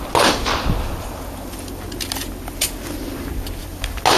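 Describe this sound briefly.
Handgun shots.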